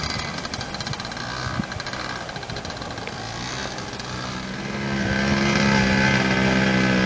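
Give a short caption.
Small youth quad (ATV) engine running as the child rides it.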